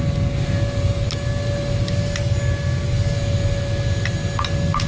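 A few light, sharp metal clicks and taps from hand tools and outboard parts being handled, spaced unevenly, with the two loudest close together near the end. Under them runs a steady low rumble with a faint steady tone.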